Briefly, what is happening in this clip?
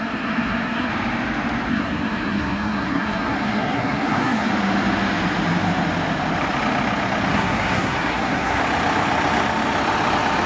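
A convoy of ambulances and emergency trucks driving past one after another, with steady engine and tyre noise.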